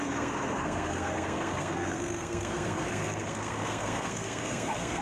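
A 1930s narrow-gauge passenger railcar running as it pulls away along the track: a steady engine drone whose note rises a little as it gathers speed.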